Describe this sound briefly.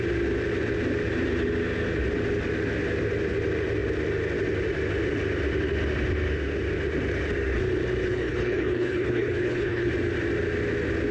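Triumph Daytona 955i's inline three-cylinder engine running at a steady cruise, its pitch shifting slightly a few times, over a steady rush of wind at the bike.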